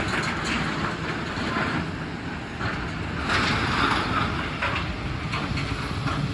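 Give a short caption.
Hydraulic excavator's diesel engine running under load as it tears apart a building, with repeated crunching and scraping of torn metal roofing and debris.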